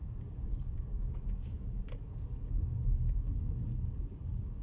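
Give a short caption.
Car cabin noise while driving.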